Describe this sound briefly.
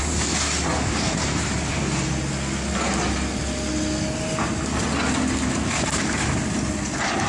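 Komatsu tracked excavator's diesel engine running under load as it tears apart a wooden building, with wood cracking and splintering and debris crashing down several times. A beeping alarm comes and goes.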